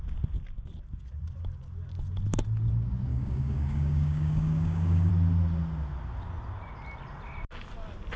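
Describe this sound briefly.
Outdoor ambience recorded on the move.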